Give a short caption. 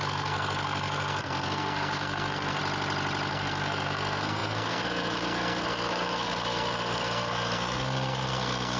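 Detroit Diesel 4-71 two-stroke diesel engine of a Dynahoe 200-4 backhoe-loader running while the machine is driven.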